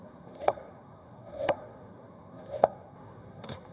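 Kitchen knife cutting vegetables on a cutting board: three firm strokes about a second apart, then a lighter one near the end.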